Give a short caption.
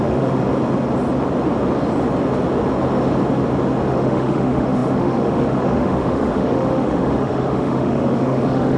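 Steady passenger-aircraft cabin noise: a constant rush with a low hum underneath.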